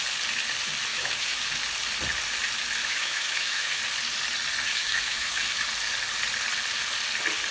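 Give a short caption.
Chicken pieces sizzling steadily in a little hot oil in a wok, an even high hiss of searing meat.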